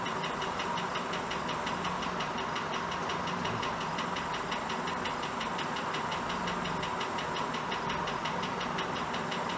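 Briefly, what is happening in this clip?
Lesslie Locke spinner ceiling fan running steadily: a constant motor hum with a rapid, even ticking over it. The noise comes from stiff new-old-stock bearings, which the owner says need work, possibly replacement.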